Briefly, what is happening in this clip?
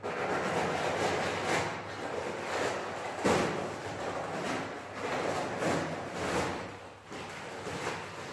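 Heavy multi-layer paper sack of dry decorative plaster mix being handled and torn open.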